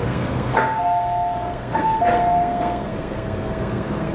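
Two-note descending ding-dong chime inside an MTR M-Train, sounded twice as the passenger doors open at a station, with short clunks from the door gear and the car's steady hum underneath.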